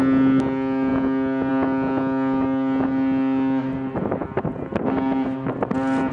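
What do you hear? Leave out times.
Large cruise ship's horn sounding long blasts at one steady pitch.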